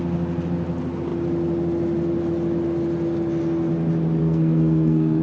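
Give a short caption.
Cabin sound of a 1999 BMW 328i (E46) pulling away.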